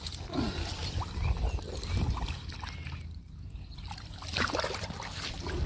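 Lake water sloshing and splashing gently around a carp sling and the angler's hands as a mirror carp is held in the shallows and let go, with a low rumble underneath.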